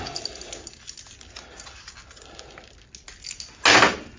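Hands working at old electrical tape and wires on a motorcycle's taped-up wiring harness, giving light crinkling and crackling. Near the end comes one sharp knock, the loudest sound.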